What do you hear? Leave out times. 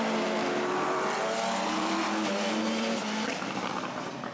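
Autocross buggies racing on a dirt track, their engines revving up and down through gear changes.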